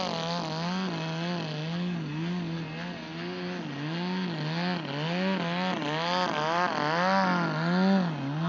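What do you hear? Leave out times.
Engine of a large radio-controlled aerobatic plane during extreme aerobatics.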